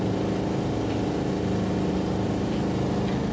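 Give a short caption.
Refrigerated display case running with a steady, even mechanical hum, with a few faint ticks.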